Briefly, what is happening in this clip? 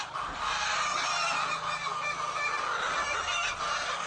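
A large flock of white laying hens clucking and calling all together: a dense, continuous chatter of many overlapping calls.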